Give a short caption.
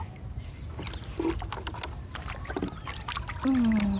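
Water dripping and trickling off a trammel net as it is pulled by hand out of a pond, with scattered small splashes and sloshing around the wader.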